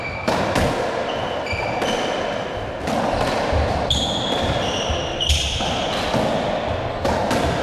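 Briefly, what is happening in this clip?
Racketball rally on a squash court: the ball is struck by rackets and hits the walls and wooden floor again and again, in quick irregular knocks. Short high squeaks, likely the players' shoes on the wooden floor, come between the shots.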